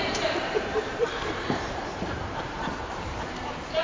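Indistinct voices and shouts echoing in a large sports hall, with a few faint knocks from play on the court.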